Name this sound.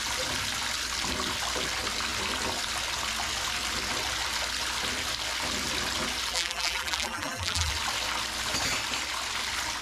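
bathtub faucet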